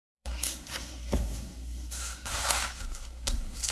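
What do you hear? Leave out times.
Chef's knife slicing green cabbage into thin shreds on a wooden cutting board, each cut ending in a sharp knock on the board.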